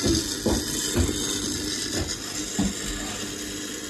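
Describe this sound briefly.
Morphy Richards 44600 toasted sandwich maker crackling with irregular sharp clicks over a steady hum while it burns.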